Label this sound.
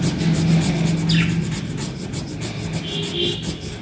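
marker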